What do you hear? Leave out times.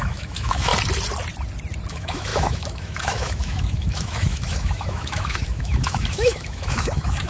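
Shallow water splashing and sloshing in repeated short strokes as a person wades and grabs with bare hands and feet in ankle-deep floodwater, over a steady low rumble.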